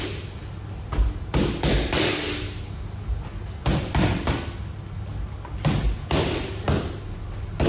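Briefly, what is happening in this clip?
Boxing gloves punching Title focus mitts: sharp smacks, some single and some in quick combinations of two to four, about twenty in all.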